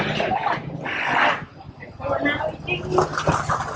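Background chatter of people at a market stall, with two short bursts of noise in the first second and a half.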